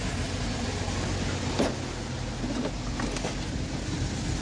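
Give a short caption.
Hard plastic parts of a children's ride-on toy car clicking and knocking as its steering wheel and bolt are worked into place by hand.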